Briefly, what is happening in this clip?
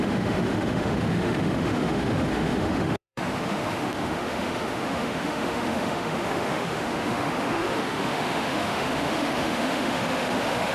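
Stream in spate after heavy rain: fast, muddy floodwater rushing steadily.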